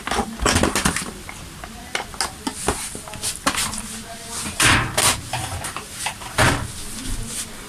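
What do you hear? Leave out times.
Irregular clicks, knocks and light rattles of a white metal three-tier trolley being handled and having objects set on its shelves, with some rustling between them.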